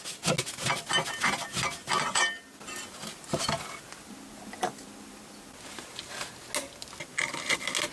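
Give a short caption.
Hand tools working on the rusty steel blade housing and base plate of a Makita 4190D cordless circular saw: irregular scraping, sharp metallic clicks and small clattering knocks as a screwdriver and a pick pry at the corroded parts.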